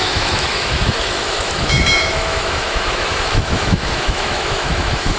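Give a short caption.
Yamaha YBR 125 motorcycle on the move: its single-cylinder engine running under gusty wind rumble on the camera's microphone, with road and traffic noise.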